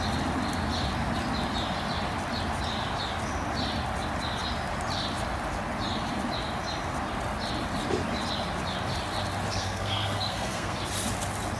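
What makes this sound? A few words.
bird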